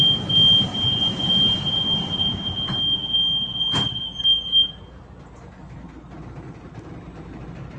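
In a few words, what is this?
light rail train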